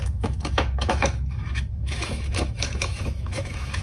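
Paper dollar bills and a clear plastic binder pocket being handled: irregular rustling and crinkling with many light clicks.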